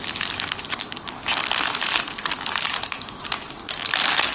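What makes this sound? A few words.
paper wrapper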